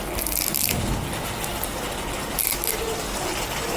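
Fresh leaves being torn and crumpled by hand over a pan of chilli chutney: two short bursts of crisp crackling, about half a second in and again near three seconds in, over a faint background.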